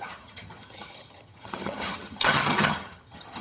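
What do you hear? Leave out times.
Knocks and clatter of a cardboard box being handled and shaken, with four sharp thumps spread through it and rustling between them.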